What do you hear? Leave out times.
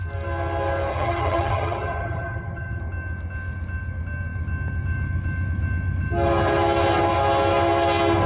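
BNSF freight locomotive's air horn sounding the grade-crossing signal, long, long, short, long, as it approaches.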